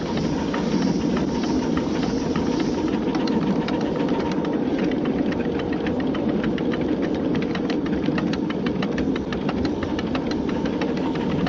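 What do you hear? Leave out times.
A 1.5-inch scale, coal-fired live-steam 2-8-0 locomotive (a Long Island H-10 model on 7½-inch gauge track) running along the line: a steady hiss of steam with a fast, even clatter from the running gear and wheels on the rails.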